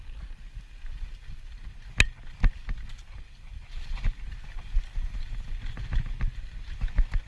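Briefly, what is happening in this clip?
Mountain bike riding fast down a dirt trail: a steady low rumble of wind on the microphone and tyres on dirt, with scattered sharp clicks and knocks as the bike rattles over bumps.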